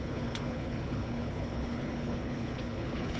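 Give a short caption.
Steady cockpit drone of a turboprop airliner on final approach: engine and propeller noise with air rushing past, under a constant low hum tone.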